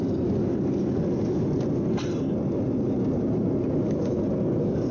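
Steady cabin noise inside an Airbus A330-300 airliner in cruise, the engine and airflow drone sitting low and even. A single brief click about two seconds in.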